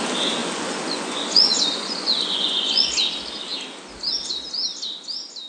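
Outdoor nature ambience: a steady hiss with a faint high chirp repeating about once a second, then a bird calling in a quick run of short sweeping chirps from about one and a half seconds in. Everything fades out near the end.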